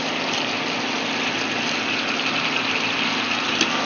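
Steady cooking noise at the stove: a low hum under an even hiss, with a few faint ticks.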